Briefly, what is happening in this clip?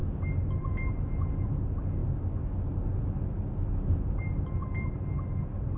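Steady road and engine noise inside a car's cabin while driving at motorway speed, a low rumble with no sudden events.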